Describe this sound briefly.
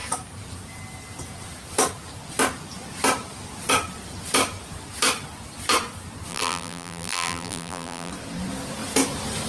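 Mallet driving a chisel into a Eucalyptus forest red gum didgeridoo.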